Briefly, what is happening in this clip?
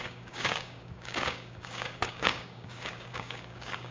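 Paper pages of a spiral-bound notebook being flipped through by hand.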